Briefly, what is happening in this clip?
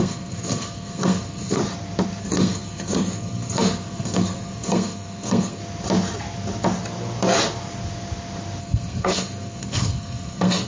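Kitchen knife slicing garlic cloves on a plastic cutting board.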